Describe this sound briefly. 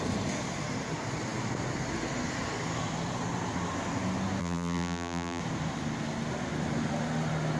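Old Soviet-era Moskvich cars driving past one after another at low speed, their engines making a steady hum, mixed with other passing traffic.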